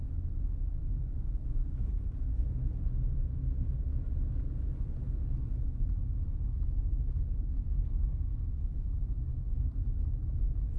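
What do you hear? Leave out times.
Steady low rumble of a car driving slowly.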